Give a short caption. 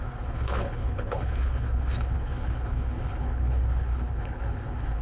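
Plastic wiring connectors on a hub motor's cable being unplugged and handled: a few light clicks.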